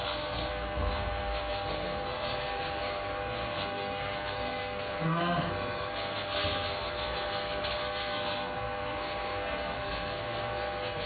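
Steady electrical hum made of several fixed tones, with one short voice-like sound about five seconds in.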